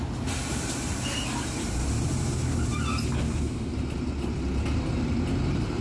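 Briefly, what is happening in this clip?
Cabin noise of a moving PAZ 320414 bus.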